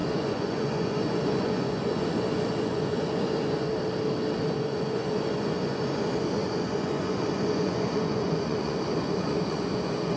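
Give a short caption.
Steady roar of an Airbus A320's jet engines and rushing air, heard inside the passenger cabin. A steady hum runs through it and drifts slightly lower in pitch over the half minute.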